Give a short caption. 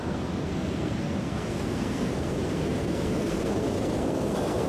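Large ocean waves breaking.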